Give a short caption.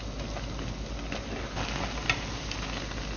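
Water at a rolling boil in a pan.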